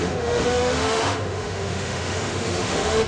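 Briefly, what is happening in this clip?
Demolition derby car engines revving hard and unevenly, rising and falling over and over, as the cars push and ram one another.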